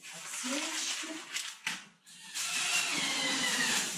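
Plastic grocery bags rustling and crinkling as produce is unpacked. The rustle becomes louder and continuous from about halfway through.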